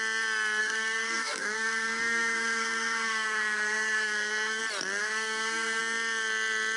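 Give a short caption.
Large Stihl two-stroke chainsaw at high revs, ripping lengthwise through a log.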